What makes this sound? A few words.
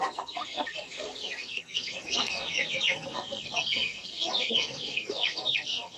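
chicken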